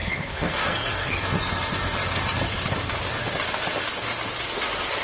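Raw sardines sizzling faintly on a gas grill's grate at low heat as more are laid down one after another, with a few soft taps.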